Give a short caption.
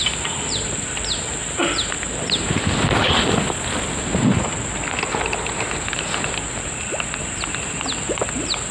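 Creekside ambience.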